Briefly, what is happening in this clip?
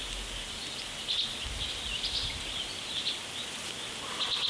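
Small birds chirping and trilling on and off over a quiet outdoor background.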